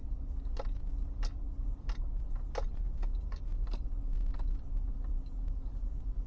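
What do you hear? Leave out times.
Car driving slowly along a gravel road, heard from inside the cabin.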